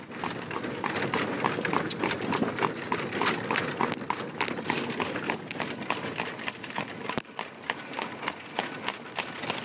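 Horse's hooves clip-clopping on a paved road as it pulls a buggy, a steady rhythm of about four hoofbeats a second.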